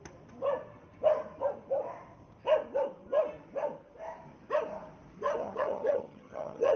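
A dog barking repeatedly in quick runs of two to four sharp barks, with short pauses between runs.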